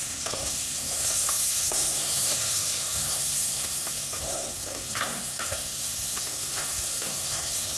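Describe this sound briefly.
Diced bacon and onion sizzling in oil in a stainless steel pan, stirred with a wooden spatula that scrapes and knocks against the pan now and then.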